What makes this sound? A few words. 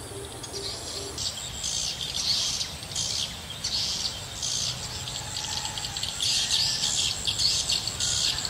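chirping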